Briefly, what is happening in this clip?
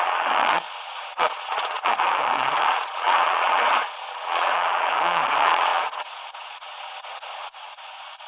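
XHDATA D-328 shortwave radio being tuned across the band: loud, choppy static and fragments of signal cut in and out several times.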